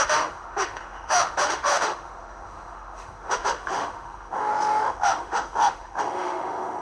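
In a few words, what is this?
laptop speaker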